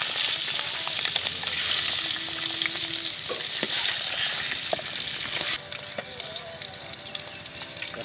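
Boiled eggs frying in hot oil in a metal pot, sizzling, with a metal spatula scraping and clicking against the pot as they are turned. The sizzling drops suddenly to a quieter level about five and a half seconds in.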